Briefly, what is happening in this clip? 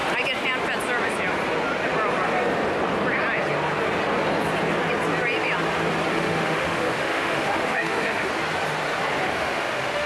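Crowd babble: many people talking at once in a steady, busy din, with no one voice standing out.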